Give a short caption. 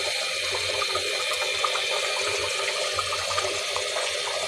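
Chicken curry simmering in an open aluminium pressure cooker: a steady hiss with many small bubbling pops.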